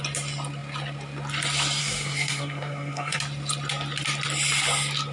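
A rubber-gloved hand pushing fish and rice down into a plastic jar: soft rustling and a few sharp clicks and taps against the jar, loudest a little past three and a half seconds in, over a steady low hum.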